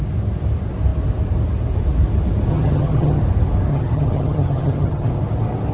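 Mark VII soft-touch automatic car wash working over the car, heard from inside the cabin. A low rumble with a hiss of spray comes in suddenly and then holds steady.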